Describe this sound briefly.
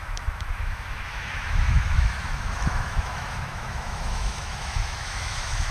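Wind gusting through dry grass and brush, swelling and fading in waves.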